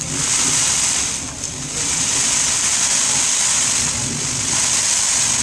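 Cicadas buzzing in a high, hissing drone that swells and fades about three times.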